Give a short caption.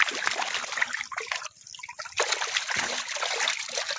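Muddy water splashing and trickling in irregular bursts as a netful of fish thrash in the shallows.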